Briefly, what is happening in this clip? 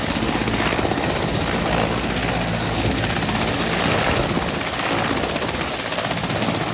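Mil Mi-17 transport helicopter running on the ground with its main and tail rotors turning: a loud, steady turbine whine and rotor noise, swelling a little at times.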